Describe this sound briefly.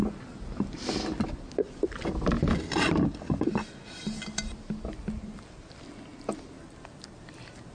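Glazed clay bowls knocking and scraping against each other and against a tiled tabletop as they are handled and turned over.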